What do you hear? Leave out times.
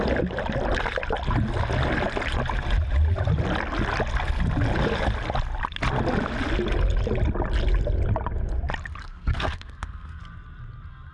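Sea water rushing and splashing against an action camera mounted low on a moving boat's hull, with bubbling gurgles as the lens dips under the surface.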